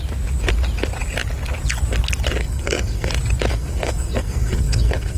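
Close-miked chewing and mouth smacking of a person eating grilled chicken thighs: irregular wet clicks and smacks, several a second, over a steady low rumble.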